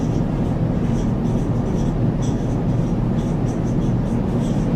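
Marker pen writing on a whiteboard: a quick string of faint, short, scratchy strokes.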